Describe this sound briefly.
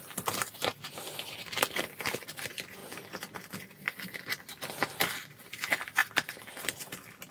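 Clear plastic rain cover of a K-Tek Stingray recorder bag crinkling and rustling as it is pulled out and handled, with scattered small clicks and scrapes throughout.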